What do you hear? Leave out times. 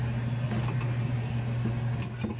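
Steady low machine hum with scattered light metallic clicks and knocks as parts are handled inside a vending machine's refrigerated cabinet.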